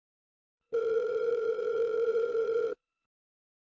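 Telephone ringback tone: one steady tone lasting about two seconds, starting about a second in. It signals an outgoing call ringing at the far end, not yet answered.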